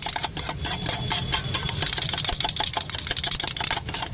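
Steel spatula rapidly chopping and scraping scrambled egg on a flat iron griddle (tawa), a fast, irregular metal-on-metal clatter. Under it runs a steady low hum and a steady hiss.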